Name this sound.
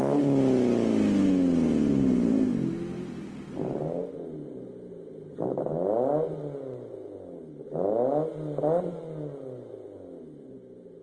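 car exhaust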